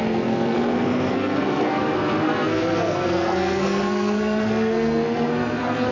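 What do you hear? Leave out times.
Several racing motorcycle engines at high revs going through a corner, overlapping one another, their pitch rising steadily as they accelerate away.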